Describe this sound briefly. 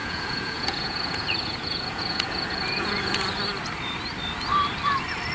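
Insects in summer grass.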